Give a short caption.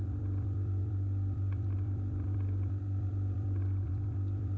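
A small engine running steadily at an even speed, a constant deep hum that does not rise or fall.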